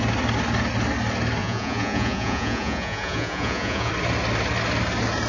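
Ustad No. 3 three-sieve rice huller running steadily, with milled rice grains pouring from its chute into a jute sack. It is a continuous machine drone with a low pulsing hum that cuts off abruptly near the end.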